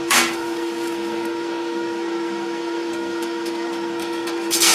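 Manual arc (stick electrode) welding on a broken crankshaft: the welding machine hums steadily, the electrode gives a brief sharp crack as it touches about a third of a second in, and near the end the arc strikes and runs with a loud, continuous crackling hiss.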